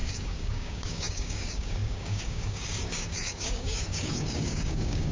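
A paper towel rubbing along a wooden saw handle: a soft swishing in quick, uneven back-and-forth strokes.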